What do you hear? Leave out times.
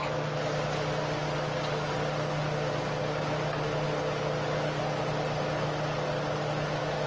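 Steady mechanical hum with an even hiss, like a running kitchen fan, with a few light clicks of a utensil on the skillet.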